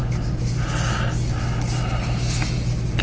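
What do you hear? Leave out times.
Soft rubbing and sliding of trading cards being handled and flipped through, over a steady low electrical hum.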